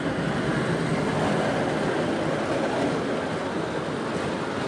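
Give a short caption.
Kiddie amusement-park train ride running along its track: a steady noise of its wheels and small motor.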